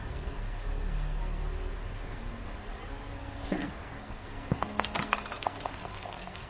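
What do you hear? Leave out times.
Low room hum.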